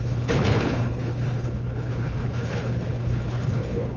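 Spatula stirring and scraping a thick flour and butter batter around a stainless-steel mixing bowl, with a louder scrape about half a second in, over a steady low hum.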